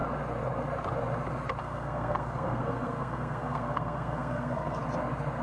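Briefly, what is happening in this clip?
High-pressure sewer jetter running steadily, its engine-driven pump humming under a constant hiss.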